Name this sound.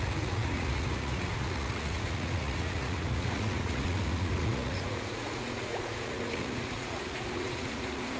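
motor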